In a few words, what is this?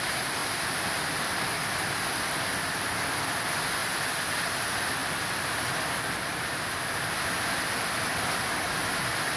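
rain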